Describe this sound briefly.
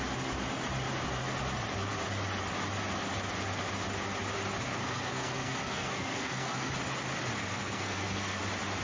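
Waterfall pouring steadily, heard close up from the foot of the falls: a loud, even rush of falling water.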